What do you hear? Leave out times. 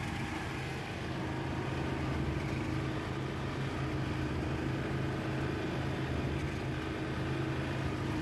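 1983 John Deere 210 garden tractor's 16 HP Kohler K341 single-cylinder cast-iron engine running steadily.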